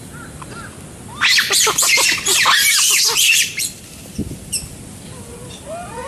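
A loud burst of rapid, shrill animal calls lasting about two seconds, starting about one and a half seconds in, followed near the end by faint short chirping calls.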